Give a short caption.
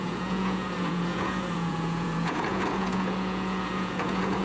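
Rear-loader garbage truck diesel engines. First a Leach rear loader's engine revs up and falls back.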